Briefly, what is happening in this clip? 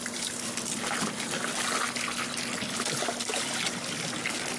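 Water running from a garden hose into a plastic kiddie pool, with small splashes as wet dogs move about in the water.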